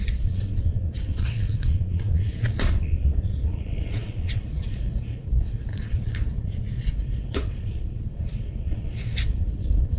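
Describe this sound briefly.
Oracle cards being handled and laid down one at a time on a cloth-covered stack: soft sliding and rustling.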